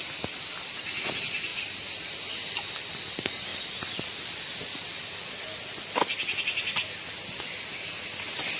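A steady, high-pitched insect chorus, with a few faint clicks and a short pulsing trill about six and a half seconds in.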